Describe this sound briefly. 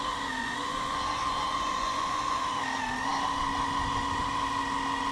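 Cordless drill turning a Transmate tapping machine's cutter through a pressurized 8-inch C-900 PVC water main, running steadily.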